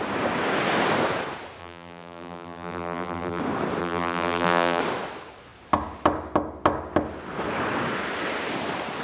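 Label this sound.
ocean waves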